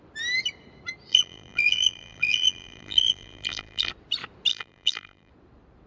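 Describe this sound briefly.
Bald eagle calling: four bouts of high, chattering piping notes.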